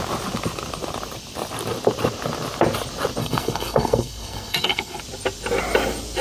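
Metal parts and hand tools being handled on a wooden workbench: irregular light clicks and knocks, coming faster in the second half.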